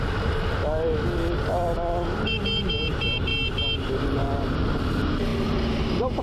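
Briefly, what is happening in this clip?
Motorcycle riding on a mountain road, with steady wind rush over the microphone and engine noise. Indistinct voices come through on and off.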